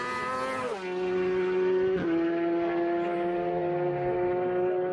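Racing motorcycle passing at full speed: its engine note drops in pitch as it goes by about a second in, steps down again at a gear change about two seconds in, then holds a steady note as it carries on up the road.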